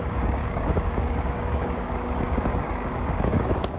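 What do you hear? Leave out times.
A90 Toyota Supra driving slowly past.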